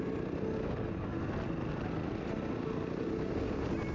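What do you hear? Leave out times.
A two-wheeler's engine running steadily while it is ridden along a road.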